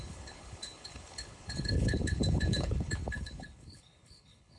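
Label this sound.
animal bells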